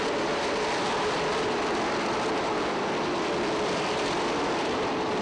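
A pack of pavement late model race cars running laps together, their V8 engines blending into one steady drone with no single car standing out.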